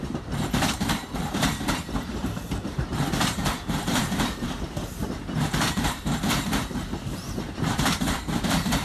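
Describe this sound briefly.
NJ Transit Multilevel bilevel passenger coaches rolling past close by: a steady rumble from the wheels on the rails.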